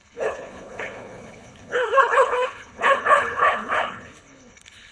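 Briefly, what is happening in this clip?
Street dogs fighting.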